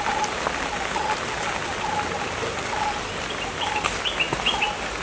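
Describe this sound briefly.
Forest ambience with a steady hiss of water and birds.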